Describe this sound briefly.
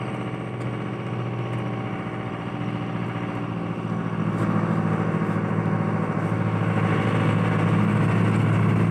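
Motor vehicle engine approaching and passing close by.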